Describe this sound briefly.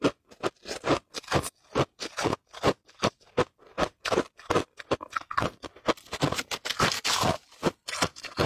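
Crushed ice being chewed close to a clip-on microphone.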